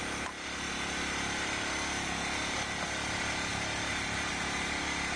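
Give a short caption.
Ryobi RYi1000 inverter generator's engine running steadily.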